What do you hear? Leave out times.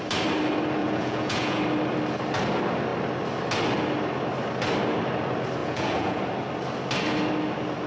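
Heavy forge machinery.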